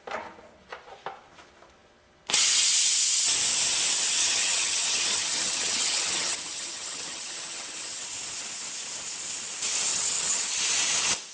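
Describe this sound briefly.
Hypertherm Powermax 45 plasma cutter, at maximum amperage, cutting through 3/4-inch steel plate with a loud, steady hiss of arc and air.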